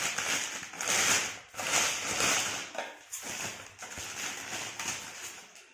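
Clear plastic bag crinkling and rustling as a ceiling-fan motor is pulled out of it, in uneven swells that die down near the end.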